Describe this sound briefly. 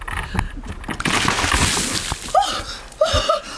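Ice water from plastic buckets pouring and splashing over a person, preceded by clattering knocks as the buckets are lifted. After the splash come short yelps and gasps at the cold.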